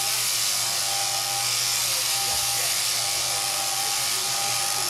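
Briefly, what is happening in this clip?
Sheep shearing handpiece, driven through a jointed down tube from an overhead machine, running steadily as its comb and cutter shear belly wool. It makes an even whine with a low hum.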